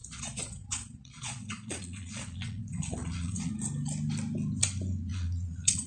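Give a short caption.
Close-miked chewing and eating sounds: wet mouth clicks and smacks as a person chews noodles and other food.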